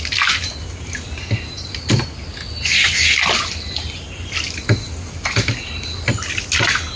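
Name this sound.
boat paddle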